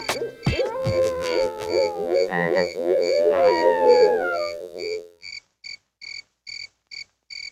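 A frog calling in a quick run of repeated notes that stops about five seconds in, over crickets chirping steadily about twice a second.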